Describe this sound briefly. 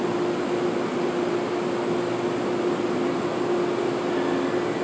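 Steady drone of an underground railway station with a train standing down the track.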